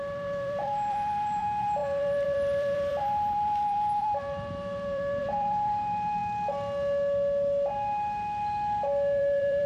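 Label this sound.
crossing siren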